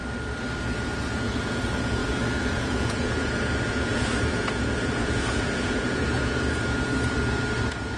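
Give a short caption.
Steady mechanical hum and rush of moving air, like a running fan, with a faint constant high whine and a few light clicks of handling.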